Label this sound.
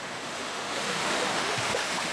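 waves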